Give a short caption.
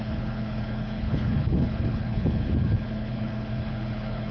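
Engine of a JLG 450AJ boom lift running steadily at idle.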